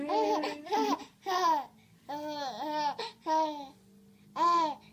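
Baby laughing and babbling in a string of about seven short, high-pitched bursts.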